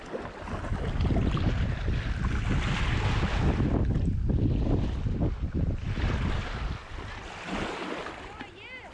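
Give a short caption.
Gusty wind buffeting the microphone in loud low rushes.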